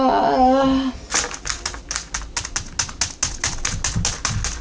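A short hummed vocal sound, then rapid typing on a computer keyboard, about seven keystrokes a second, starting about a second in.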